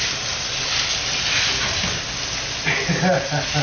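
Steady hiss of water from a garden hose running onto a wet concrete garage floor. A faint voice is heard briefly about three seconds in.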